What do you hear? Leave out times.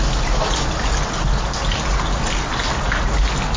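Water dripping: scattered drops ticking irregularly, over a low steady rumble.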